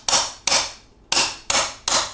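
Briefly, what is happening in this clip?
Hammer blows pounding the pedal pin out of an electric unicycle's pedal mount.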